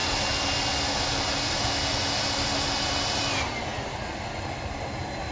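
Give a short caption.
An electric blower whines into the compressor inlet of a homemade turbocharger-based turbojet to spin it up for a start.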